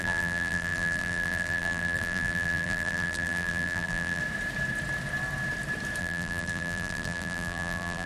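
Water washing over rocks, a steady rushing, spattering noise, with a single continuous high steady tone over it. A few faint gliding chirps come in near the end.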